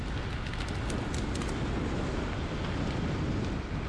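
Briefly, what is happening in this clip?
Car driving on a dirt road: a steady low rumble of tyres, engine and wind.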